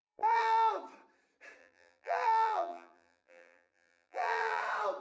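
A man wailing: three long, loud, high cries, each dropping in pitch as it trails off, with short gasping breaths between them; the third cry is rougher and breathier, close to a scream.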